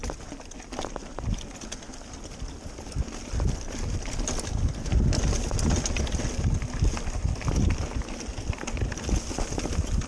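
Mountain bike ridden over a rough dirt singletrack: the bike rattles and knocks irregularly over bumps and stones, over a low rumble that grows heavier about three seconds in.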